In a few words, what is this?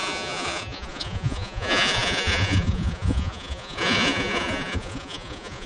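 fire-blowing tube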